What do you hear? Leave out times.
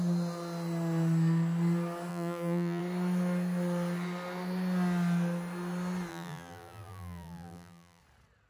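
Worx random orbital sander running steadily with a constant motor hum as it sands a wood panel, on its 240-grit pass.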